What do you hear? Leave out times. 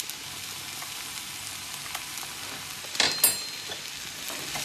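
Rice, onions and spices sizzling in a hot pan while being stirred with a plastic spatula.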